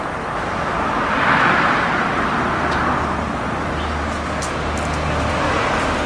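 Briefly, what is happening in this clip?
Outdoor background noise of traffic.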